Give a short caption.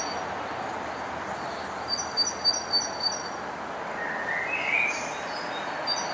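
Garden ambience.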